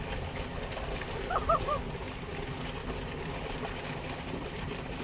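Tube well water gushing steadily from the outlet pipe into a small concrete tank, a constant splashing rush. About one and a half seconds in, three short pitched calls sound over it.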